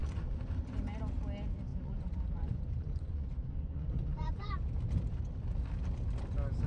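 Moving car heard from inside the cabin: a steady low rumble of engine and road noise while riding along.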